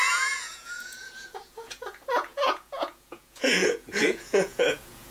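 A man laughing: a high, gliding laugh at the start, then a string of short laughing bursts over the last few seconds.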